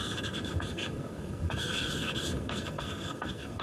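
Chalk writing on a blackboard, faint: a scattering of light taps with a couple of longer scratching strokes as words are written out.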